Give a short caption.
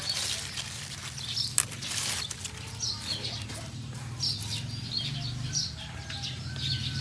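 Red leaf lettuce leaves being snapped off by hand, with short crisp snaps and leaf rustling.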